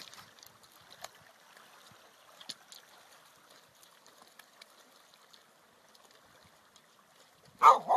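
Small waves lapping on a pebble shore, with occasional clicks of stones underfoot. Near the end, a dog barks sharply twice in quick succession.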